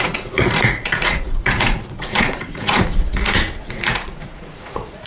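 Ratcheting trigger clamp being squeezed tighter, again and again: a run of sharp ratchet clicks, roughly two a second, as it pulls the glued frame corners together.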